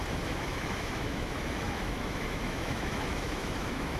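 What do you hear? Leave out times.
Onboard sound of a radio-controlled seaplane in low flight over a river: a loud, steady rush of propeller and wind noise on the plane's own camera microphone.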